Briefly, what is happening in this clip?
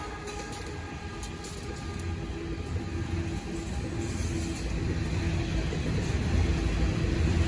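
An Aurizon diesel freight locomotive and a long rake of coal hopper wagons roll past.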